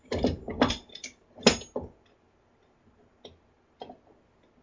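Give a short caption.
Zyliss vise parts being set down and fitted onto a wooden bench top.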